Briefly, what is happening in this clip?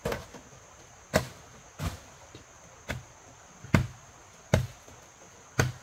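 Wood being chopped with a blade.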